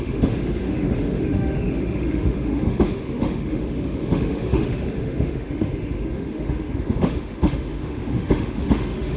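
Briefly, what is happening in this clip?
Passenger coaches of a departing train rolling past, with a steady rumble and the wheels clacking irregularly over the rail joints.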